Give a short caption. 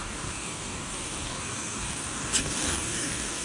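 Water jetting from a garden hose spray nozzle as a steady hiss, with a few short sharp clicks and knocks scattered through it.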